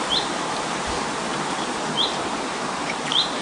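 A bird's short rising chirps, three in the space of a few seconds, faint over a steady outdoor hiss.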